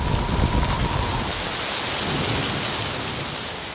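Heavy rain pouring down on a sailing yacht at sea: a steady hiss with low rumbling underneath early on, fading out toward the end.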